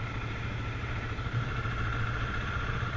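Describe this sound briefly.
Husqvarna 701 Enduro's single-cylinder four-stroke engine running steadily at low revs while the bike rides a gravel track, heard from a camera mounted on the bike.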